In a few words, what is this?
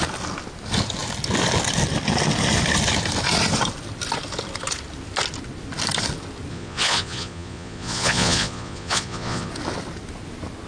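handling noise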